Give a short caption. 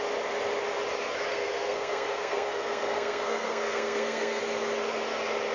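Hand-held hair dryer with a diffuser attachment running steadily, a constant motor whine over the noise of the airflow.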